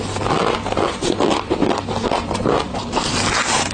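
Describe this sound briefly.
Crisp crunching and chewing of mouthfuls of packed freezer frost, a dense run of sharp crunches close to the microphone.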